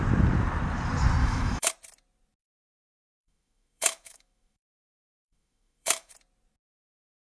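Film SLR camera shutter firing three times, about two seconds apart, each a sharp double click. Before the first click, outdoor background noise cuts off abruptly.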